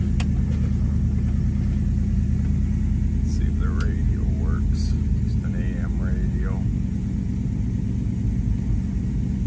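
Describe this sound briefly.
A 1972 Dodge Charger's rebuilt 318 V8 idling steadily, heard from inside the car's cabin.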